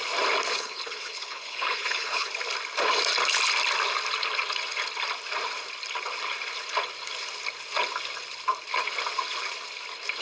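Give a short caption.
Water rushing and splashing along a sailing trimaran's outrigger hull under way. Irregular surges come through.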